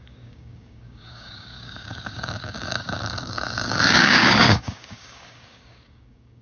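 A raspy, breathy vocal growl that grows louder over about three seconds, then breaks into a loud, harsh roar for under a second and cuts off.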